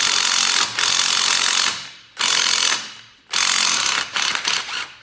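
Cordless impact wrench hammering in repeated trigger bursts as it loosens the 14 mm differential mounting bolts through a swivel socket. One long run opens the sequence, then shorter bursts follow, growing choppier near the end.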